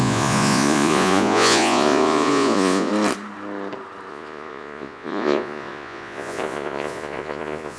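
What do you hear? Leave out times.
Nissan GT-Rs' twin-turbo V6 engines accelerating hard away, pitch climbing steeply through each gear and dropping at the shifts, three long pulls in all.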